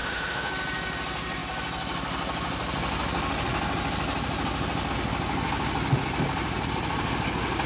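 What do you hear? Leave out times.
Homemade bandsaw mill running steadily with a continuous machine drone as teak boards are ripped through the blade. A few short knocks break through.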